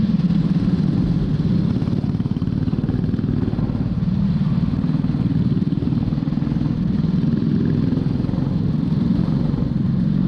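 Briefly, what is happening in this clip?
Kart engine at race speed, heard from on board.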